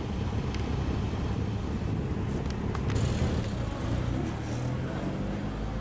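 Motor traffic: car engines running in a steady low rumble, with a few faint clicks.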